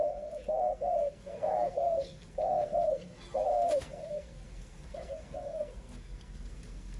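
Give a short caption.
Spotted doves cooing.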